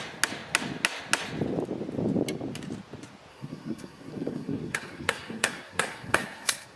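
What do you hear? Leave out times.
Hand hammer blows on the wooden gate frame of a garden fence as it is being taken down.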